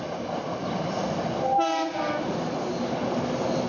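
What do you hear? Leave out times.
JR Kyushu 415 series electric train passing close by.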